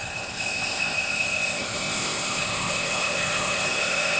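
Radio-controlled scale Bell 212 model helicopter in flight, a steady high whine from its motor and rotors, slowly growing louder.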